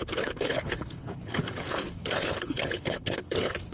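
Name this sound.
stones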